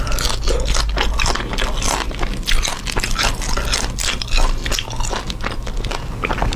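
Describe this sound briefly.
Close-miked crunching and chewing of spicy boiled crayfish, with frequent sharp, irregular cracks and clicks as the shells are pulled apart and the meat is eaten.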